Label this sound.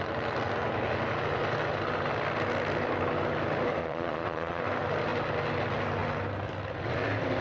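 race car engine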